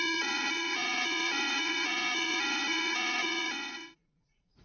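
A vehicle horn held in one steady, buzzy tone for about four seconds, the ambulance's horn. Near the end a rapid choppy tone that steps in pitch starts up.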